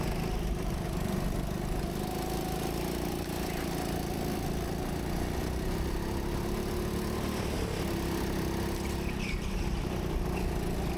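Rental go-kart engine running under throttle, heard from the driver's seat, its pitch rising and falling a little through the corners. The sound cuts off abruptly near the end.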